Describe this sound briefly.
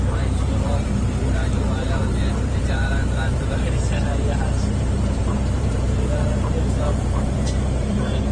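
Truck diesel engine running steadily while driving, a constant low drone heard from inside the cab.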